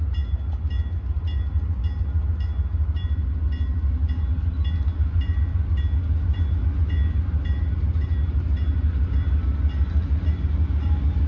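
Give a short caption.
Diesel freight locomotives, a pair of GE B40-8s, approaching with a steady low rumble that grows slightly louder.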